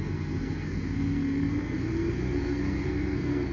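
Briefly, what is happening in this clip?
Manitou MLT741-120 LSU telehandler's diesel engine running steadily while loading manure.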